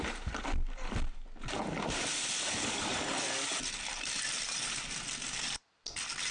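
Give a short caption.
Plastic Lego bricks clattering as a tub of them is tipped out onto a play mat: a quick run of clicks building into a dense rattle.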